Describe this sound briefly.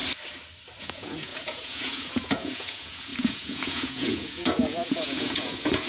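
Wooden spatula stirring chicken curry in a large aluminium pot, knocking and scraping against the metal sides at irregular intervals over the sizzle of the frying meat and masala.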